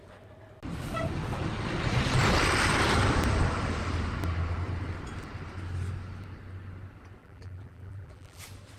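Wood lathe running with a hand-held turning tool cutting into a spinning log blank, throwing off shavings over a steady motor hum. The cutting noise starts suddenly about half a second in, is loudest a couple of seconds later, then eases off.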